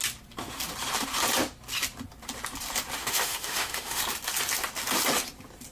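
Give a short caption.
Wrappers of 2019 Topps Series 2 baseball card packs being torn open and crinkled by hand: an irregular run of crackling rustles broken by sharp clicks.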